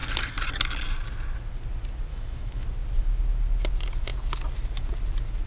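Light handling noises from gloved hands working inside an opened laptop: a cluster of rustling and small clicks at the start, then a few scattered clicks about three and a half seconds in, over a steady low hum.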